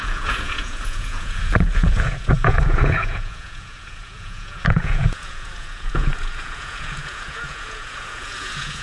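Shrimp trawl net running over the boat's rail into the sea, with water sloshing, a low rumble of wind on the microphone and a few knocks. The sharpest knock comes about four and a half seconds in, then it settles to a quieter, steady wash.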